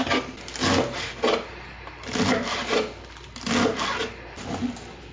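Chef's knife cutting through a rolled-up bunch of curly lettuce on a wooden cutting board: a run of repeated crisp slicing strokes, each ending with the blade knocking on the wood.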